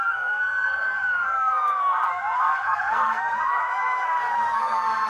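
Several police and fire-engine sirens sounding at once: a slow wail rising and falling twice over quick, repeating yelps.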